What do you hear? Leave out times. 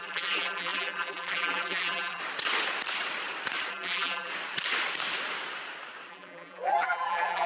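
Two long Aperschnalzen whips cracked overhead by two men in turn.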